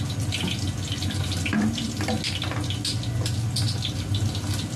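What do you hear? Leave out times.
Onion frying in hot oil in a metal pot on a gas burner: a steady sizzle with irregular pops and crackles.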